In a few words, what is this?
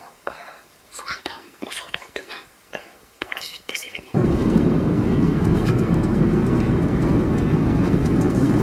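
airliner cabin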